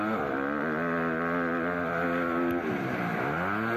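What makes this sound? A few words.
engine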